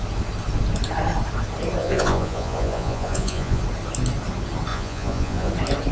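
A handful of faint computer mouse clicks, some in quick pairs, over quiet room tone.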